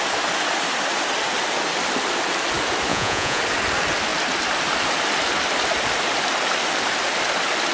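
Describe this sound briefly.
Shallow mountain stream rushing over rocks, a steady, even rush of water.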